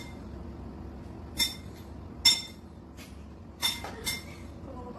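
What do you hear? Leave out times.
Glass bowl clinking with short, lightly ringing taps, about seven in all at irregular intervals, as marshmallows are dropped into it by hand.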